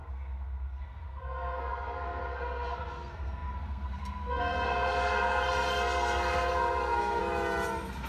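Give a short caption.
Fouled Nathan P5 air horn on a Norfolk Southern AC44C6M locomotive, sounding a series of blasts for the crossing.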